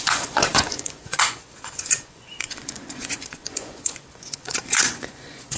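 Handling noise: scattered soft clicks, scrapes and rustles of fingers fumbling with a small plastic action camera and a micro SD card as the card is pushed into its slot, with sharper clicks about one and a half seconds in and about five seconds in.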